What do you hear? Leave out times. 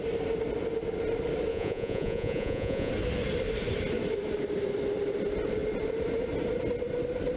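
Electric go-kart motor heard from a camera on the kart, a steady whine that rises and falls with speed through the corners, over tyre and track noise.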